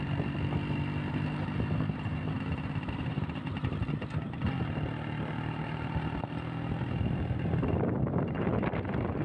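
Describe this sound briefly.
Yamaha RX 135's two-stroke single-cylinder engine running as the motorcycle rides along, its note shifting a few times with the throttle.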